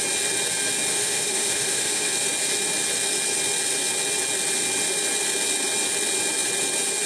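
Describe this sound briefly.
Servo motor and gear train inside a Kollsman servo altimeter running steadily as they drive the pointer and drum counter down through the altitude range: a continuous high whir with a thin steady whine in it.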